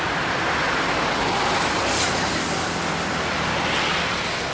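Cars driving past close by on a city street: a steady traffic rumble that swells about one and a half seconds in.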